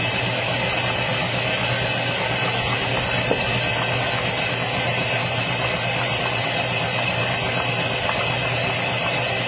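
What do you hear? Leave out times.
Air compressor running steadily, a constant hum with a noisy hiss over it.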